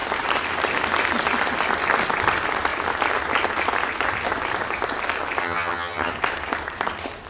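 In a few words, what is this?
audience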